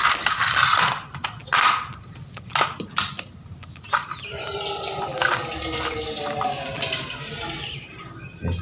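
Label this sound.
refrigerant hose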